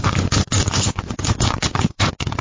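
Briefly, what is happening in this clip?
Guinea pigs biting and chewing a raw celery stalk.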